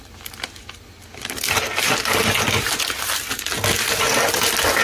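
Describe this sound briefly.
Plastic packaging wrap crinkling as it is snipped with scissors and pulled open.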